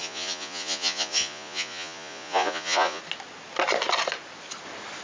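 Pages of a small paper user manual riffled quickly with the thumb, a rapid run of crisp flicks over about a second and a half. Then a few scattered rustles and light taps as the cardboard box contents are handled.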